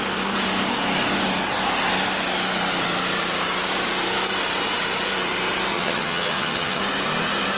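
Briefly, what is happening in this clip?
Diesel pulling tractor's engine held at full throttle under the load of the sled, a steady high-revving drone.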